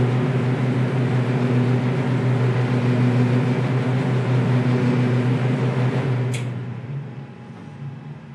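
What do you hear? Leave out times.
Automatic wheel-painting machine running its curing cycle, its built-in extraction fan giving a steady hum with a low drone.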